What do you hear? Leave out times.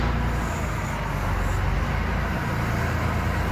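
Kubota L39 backhoe's diesel engine running steadily, with several sharp metal clanks and knocks spread through as the bucket and toothed steel thumb grab and drop a steel channel offcut and wooden blocks on a concrete floor.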